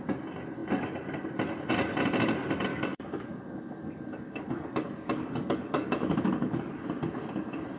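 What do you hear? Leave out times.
Fireworks going off in a continuous barrage far away: many overlapping bangs and crackles blending into a steady rumbling crackle with no pause.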